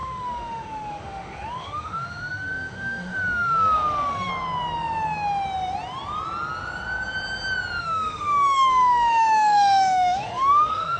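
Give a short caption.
Ambulance wail siren.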